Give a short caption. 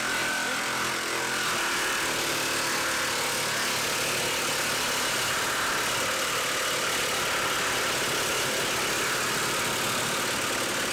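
Ryobi brushless cordless jigsaw cutting through a 2x4 with the orbital action on, the blade running steadily under load.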